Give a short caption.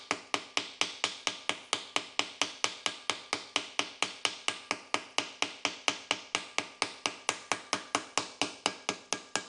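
Hammer driving a new wheel seal into a truck's one-piece hub and brake rotor.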